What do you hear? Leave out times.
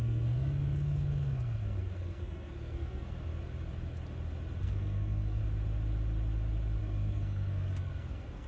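Chrysler 300C's Hemi V8 running under way on a snowy road, heard from inside the cabin with a steady rumble of tyres and road.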